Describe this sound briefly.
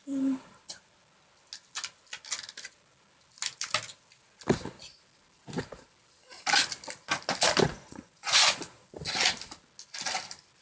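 Clear plastic toy packaging crinkling, clicking and snapping as it is cut and pried open with scissors, in irregular bursts.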